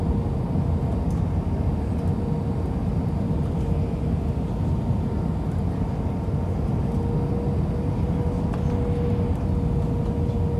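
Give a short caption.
Steady engine and airflow noise inside the passenger cabin of an Airbus A319 with CFM56 engines, a constant low rumble with a steady hum held at one pitch.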